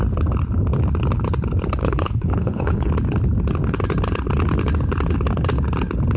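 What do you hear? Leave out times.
Long speed-skate blades scraping and gliding over clear lake ice in repeated strokes, over a steady low rumble like wind on the microphone.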